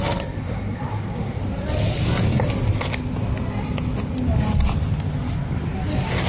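Kittens moving about in a cardboard box lined with newspaper: light scratchy rustling of paper and cardboard with a few small clicks, and a dull thump about four and a half seconds in.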